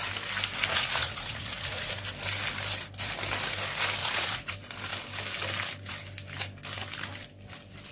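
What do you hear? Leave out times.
Aluminium foil crinkling and crumpling as it is handled and folded around a chicken breast, in irregular bouts with short pauses, over a steady low hum.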